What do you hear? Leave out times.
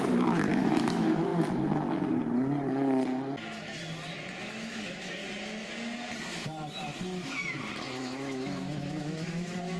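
Ford Fiesta R5 rally car's turbocharged four-cylinder engine revving hard, its pitch climbing and falling again and again as it shifts through the gears.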